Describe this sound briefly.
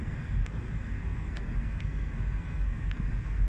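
Road and engine noise inside a moving car's cabin: a steady low rumble, with scattered light clicks and ticks.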